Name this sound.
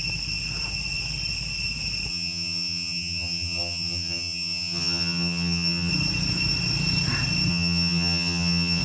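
insects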